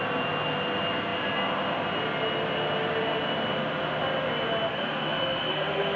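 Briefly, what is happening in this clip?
MFD Hoesch DR 1250 N CNC wheel lathe running with a large steel wheel disc turning in its chuck.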